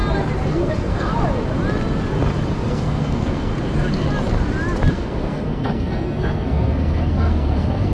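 City street ambience: traffic running and passers-by talking indistinctly, with one sharp click about five seconds in and a vehicle's low engine hum growing near the end.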